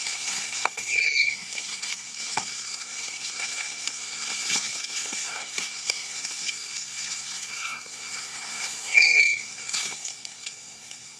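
Cardboard egg-crate flats rustling and scraping as hands sort through a bin of dubia roaches. A pet bird gives a short, sharp chirp twice, about a second in and again near the end. The chirps are the loudest sounds.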